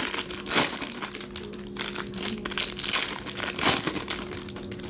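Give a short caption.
Silver foil wrappers of Topps Chrome baseball card packs crinkling and tearing as they are opened by hand, in repeated bursts with short pauses, over a steady low hum.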